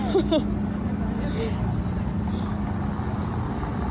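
A brief laugh at the start, then a steady low outdoor rumble on the phone's microphone.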